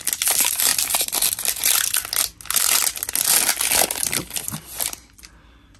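Foil trading-card pack being opened by hand: a dense crackling rustle of the wrapper crinkling and tearing, with a short lull about halfway, stopping about a second before the end.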